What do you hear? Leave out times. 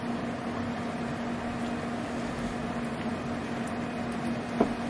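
A steady hum with a constant low tone.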